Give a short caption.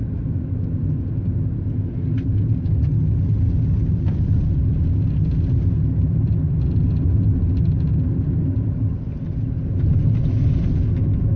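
A car driving along a winding road: a steady low engine and road rumble, with small ticks and knocks here and there.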